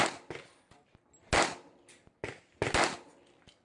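Pistol shots in an IPSC handgun stage: three loud cracks about a second and a half apart, with fainter pops between them.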